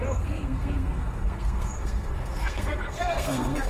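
Ballfield ambience: faint, indistinct voices over a steady low rumble.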